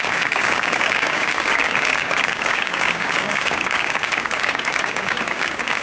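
Crowd applauding steadily, a dense patter of many hands clapping.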